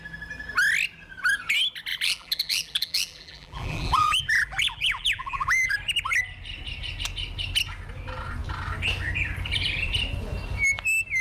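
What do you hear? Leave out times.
White-rumped shama calling loudly: rapid sharp whistled notes that sweep up and down, mixed with harsh crackling rattles (the 'kretekan') and short explosive notes (the 'tembakan'), the agitated calls of a fighting shama.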